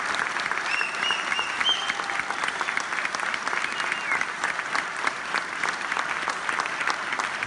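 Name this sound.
audience applause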